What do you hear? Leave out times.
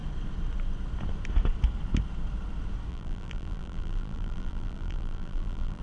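Inside a moving car: steady low rumble of tyres and engine.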